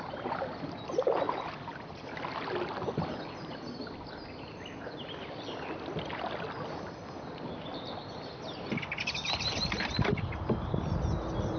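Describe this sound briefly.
Wooden canoe paddle dipping and pulling through calm river water in slow, irregular strokes, with birds calling.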